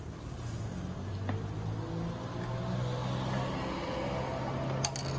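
A motor vehicle engine running close by, a steady low hum that slowly grows louder. Two sharp metallic clicks, one about one and a half seconds in and a louder one near the end.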